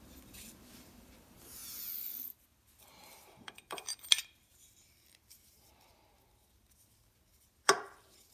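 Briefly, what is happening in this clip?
A few faint knocks and clicks of handling.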